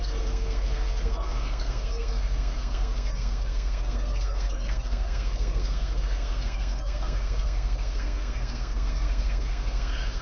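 Steady low background hum, with no distinct sound events.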